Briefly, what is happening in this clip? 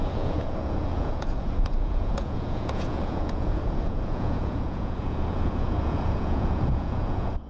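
Steady roar of a small gas canister stove burning under an aluminium pot, with a spoon clicking against the pot now and then as egg is stirred into simmering broth.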